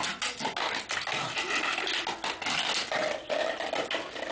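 A small flower pot knocking and scraping on a concrete floor as a dog pushes it along and carries it in her mouth: a steady run of irregular clatters and scrapes.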